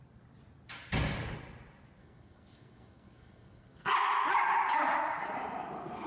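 Norfolk terriers barking: one sharp bark about a second in, then a quick run of three loud barks about four seconds in, ringing briefly off the hard walls and floor.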